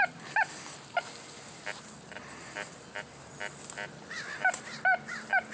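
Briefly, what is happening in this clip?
Fisher F75se metal detector sounding short, repeated target beeps as its coil sweeps back and forth over a large hand-cut iron nail lying next to a piece of silver.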